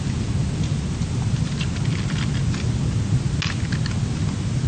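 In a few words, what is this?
keyboard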